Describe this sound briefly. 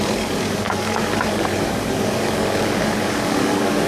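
A steady mechanical drone of an engine.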